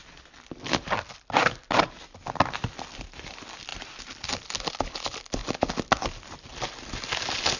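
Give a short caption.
Black plastic bag wrapping and packing tape on a parcel being torn and crumpled by hand, in a run of crackling rustles and rips.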